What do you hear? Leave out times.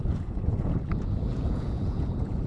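Strong wind buffeting the microphone.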